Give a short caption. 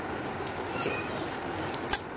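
Plastic courier mailer rustling and crinkling as it is handled and cut open with scissors, with a few sharp clicks, over a steady hiss.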